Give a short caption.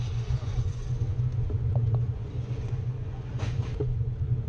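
Motorcycle engine running steadily under way, a loud low drone.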